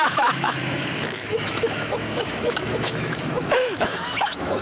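Ford F350 dually's engine running hard as the truck spins donuts, its tyres scrabbling and spinning on packed snow and ice, with voices whooping over it.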